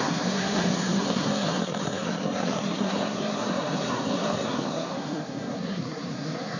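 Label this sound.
race car engine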